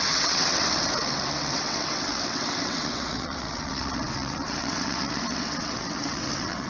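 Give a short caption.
Outboard motor of a small aluminium fishing boat running steadily, mixed with a steady hiss of wind and water.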